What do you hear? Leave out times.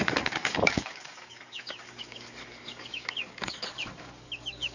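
Young chicks peeping steadily, with many short, high, falling peeps.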